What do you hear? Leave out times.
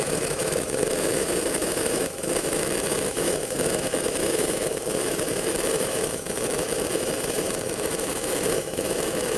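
Stick-welding arc from a 6010 electrode running a bead on a steel pipe joint.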